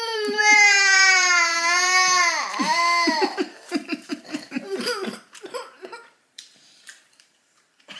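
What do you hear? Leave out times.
A person crying.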